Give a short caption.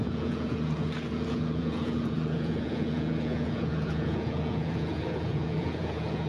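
Caterpillar D6R XL bulldozer's diesel engine running steadily under load as the crawler pushes soil along with its blade.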